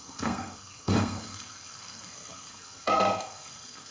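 Pieces of marinated chicken dropping from a plate into a pan of hot oil and onions, three times, each landing a sudden hit that fades off in a short sizzle; the loudest two come about a second in and about three seconds in.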